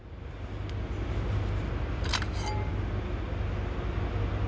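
A galvanized steel stud clip is picked up off a concrete deck and clinks twice, about two seconds in, over a steady low rumble.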